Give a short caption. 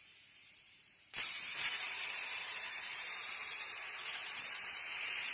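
CNC plasma cutter torch cutting steel plate.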